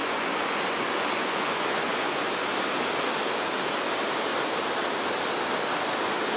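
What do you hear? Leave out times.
Large waterfall, a broad sheet of heavy water plunging over a rock ledge into a misty gorge: a loud, steady rushing that never lets up.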